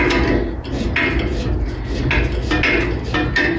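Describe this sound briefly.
Flathead screwdriver threading a steel adjusting screw into a car's spare-tire carrier latch.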